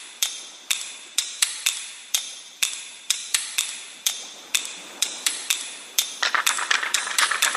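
A run of sharp, hard clicks, about three a second at uneven spacing, each dying away quickly. About six and a half seconds in, a denser rattling clatter joins them.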